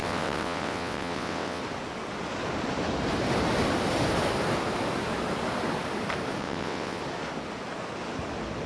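Ocean surf: waves breaking and washing up on a sandy beach in a steady rushing wash. It swells about halfway through and fades out near the end.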